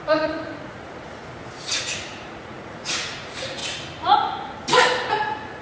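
A boy's short, sharp shouts (kiai) while performing a taekwondo form: one just after the start and two more a little after four and five seconds in. Between them come brief snaps of his uniform from punches and kicks.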